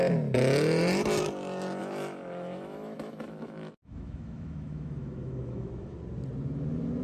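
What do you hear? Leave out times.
Performance car engine being driven hard, its pitch climbing and dropping again and again through the gears.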